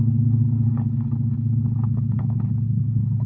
Curonian Spit, Lithuania, resonances in dunes
contact microphones on long paracord string. almost no wind in presence